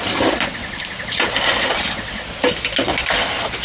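A handful of sharp knocks and clicks, roughly a second apart, from a wooden-handled tool being handled at a pot on a wood fire.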